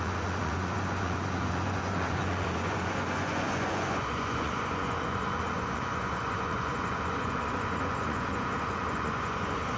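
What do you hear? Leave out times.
Heavy diesel machinery running steadily: a tracked excavator and a rock crusher at work.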